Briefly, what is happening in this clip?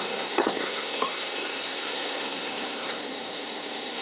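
Kitchen tap running into a sink, with pots and cutlery clinking and ringing.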